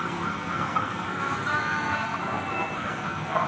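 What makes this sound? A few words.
siren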